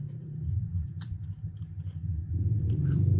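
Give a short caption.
Close-miked chewing and mouth sounds of eating fried chicken and spicy noodles.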